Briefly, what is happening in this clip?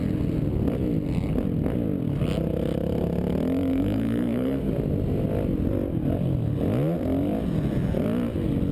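Yamaha motocross bike engine, heard from the rider's helmet, revving up and down over and over as the throttle is worked and gears are shifted around the track.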